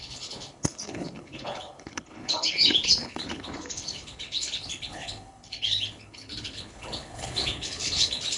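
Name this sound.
goldfinch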